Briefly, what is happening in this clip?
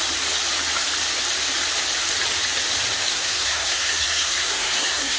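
Waterfall water rushing and splashing steadily, an even hiss with a low rumble beneath it.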